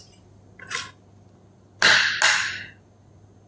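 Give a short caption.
Kitchen cookware and utensils being handled.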